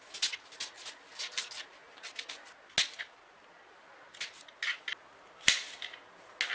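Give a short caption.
Kitchen knife chopping red onion on a plastic cutting board: irregular sharp knocks of the blade on the board mixed with the crisp crunch of onion being cut.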